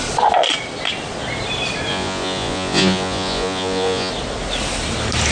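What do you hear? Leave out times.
Tea-making handling sounds at a samovar.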